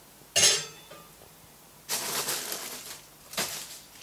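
Things being handled on a kitchen worktop: a sharp knock about half a second in, about a second of plastic-bag rustling, then another knock near the end as a plastic mixing bowl is moved.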